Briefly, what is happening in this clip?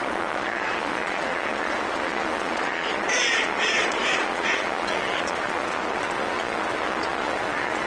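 Mallards quacking.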